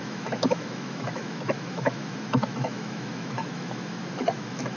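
Computer keyboard being typed on: a faint, uneven run of light key clicks as a folder name is entered.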